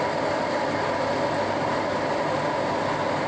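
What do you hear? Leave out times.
A steady, even rushing noise with no distinct events, heard over a pot of broth boiling on the stove.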